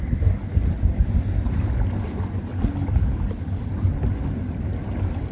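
Wind buffeting the microphone: a low, uneven rumble with gusty peaks in the first second and a half, over a faint haze of sea noise and a faint high steady whine.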